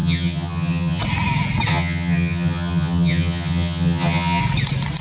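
Outdoor ambience: a steady low hum under short high chirps that slide downward, three of them about three seconds apart, with brief steady high tones between them.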